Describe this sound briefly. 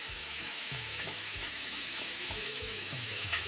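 Diced onion and green capsicum sizzling in a little oil in a nonstick frying pan as a wooden spatula stirs them, with a steady hiss and occasional sharp taps and scrapes of the spatula on the pan.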